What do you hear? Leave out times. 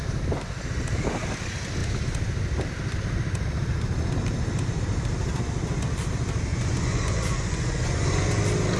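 Motorcycle riding under way, its engine running steadily.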